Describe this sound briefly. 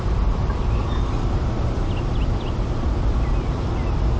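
Outdoor ambience.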